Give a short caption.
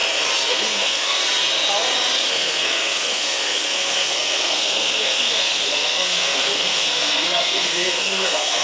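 Steady hissing rush of the vacuum pump drawing down a glass rotary evaporator during a vacuum test, with no rhythm or change in loudness.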